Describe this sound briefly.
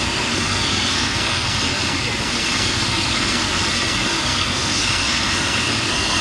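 Helicopter's turbine engine running steadily while it sits on the ground.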